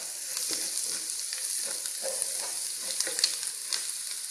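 Wooden spatula stirring and scraping an onion, garlic, green chilli and herb masala sautéing in oil in a nonstick pan: a steady sizzle under scraping strokes about twice a second.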